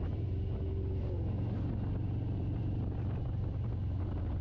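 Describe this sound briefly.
A vehicle engine running steadily on the move, with heavy wind noise on the microphone.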